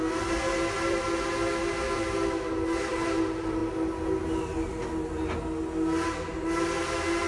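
Steam locomotive No. 190's Lunkenheimer whistle sounding one long, steady blast that starts abruptly, several pitches at once over a hiss of steam.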